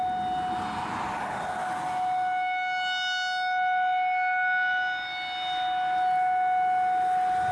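Federal Signal 2001-SRNB rotating electromechanical siren sounding a steady single-pitch alert tone, swelling and fading as its horn sweeps around, loudest and brightest about two and a half to four and a half seconds in when it faces the listener. A passing car's road noise rises about half a second in and again near the end.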